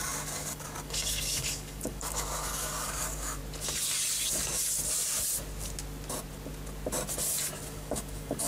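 Graphite pencil scratching across paper in sketching strokes, faint, with the strongest strokes about halfway through and one more near the end.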